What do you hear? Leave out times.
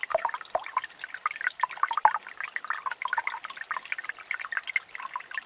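Shallow stream water trickling and gurgling over rocks and sand, a steady dense run of small drips and splashes.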